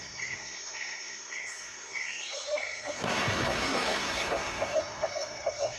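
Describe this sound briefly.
Background nature-ambience soundtrack.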